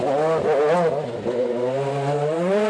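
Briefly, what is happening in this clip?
Audi A4 DTM race car's V8 engine at full throttle, its pitch climbing and dropping back with each upshift as it pulls away.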